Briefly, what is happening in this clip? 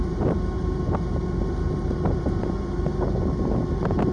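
Wind buffeting the microphone over the steady running of the icebreaking sightseeing ship Aurora's engines, with a faint steady hum.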